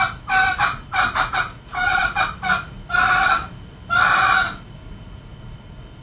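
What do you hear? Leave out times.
Male green junglefowl calling.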